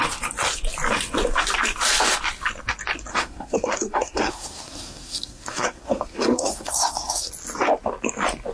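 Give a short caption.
Close-miked ASMR eating: a person chewing crunchy food in quick, irregular crunches and crackles.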